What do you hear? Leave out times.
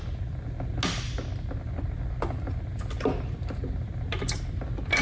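Scattered metal clicks and clinks as a piston and connecting rod are worked out of a 1275cc A-Series engine block by hand.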